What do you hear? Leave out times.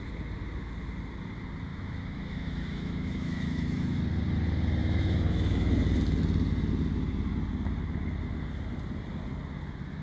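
Road traffic on a busy multi-lane road.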